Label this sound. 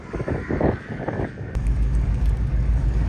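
car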